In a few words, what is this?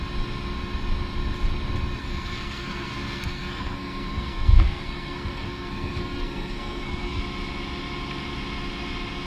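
chainsaw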